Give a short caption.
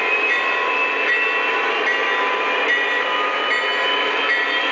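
Onboard sound system of a Lionel O-scale Chessie System diesel locomotive playing its diesel engine sound through a small speaker, thin with no deep bass.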